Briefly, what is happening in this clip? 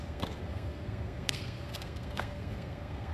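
Scattered sharp taps and clicks from a baseball fielding drill: balls rolled along artificial turf and caught in a leather glove, irregularly spaced.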